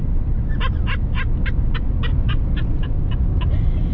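Laughter in a quick run of about a dozen short 'ha' bursts, about four a second, over the steady low drone of a diesel camper van's engine and road noise in the cab.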